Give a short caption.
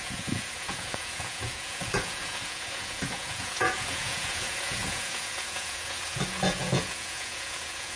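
Crab, pumpkin and onion sizzling as they are stir-fried in a stainless steel pan, with a steady frying hiss. A metal spatula knocks and scrapes against the pan a few times.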